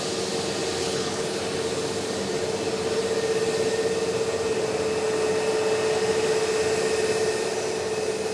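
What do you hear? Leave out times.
Airliner jet engines running steadily on the ground.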